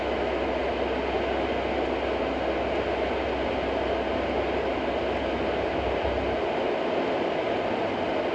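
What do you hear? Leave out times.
Steady rushing noise inside a car cabin, an even hiss that holds constant while the car slows and stops at a toll booth.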